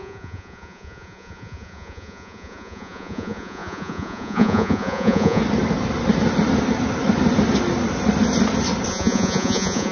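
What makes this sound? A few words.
train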